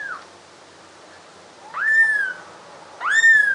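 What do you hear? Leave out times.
Newborn kitten mewing.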